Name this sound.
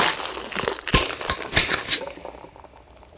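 cocktail shaker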